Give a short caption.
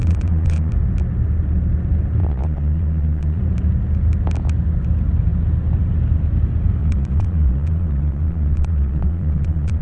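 Steady low drone of a car at motorway speed, heard inside the cabin: engine and tyre rumble at a constant level.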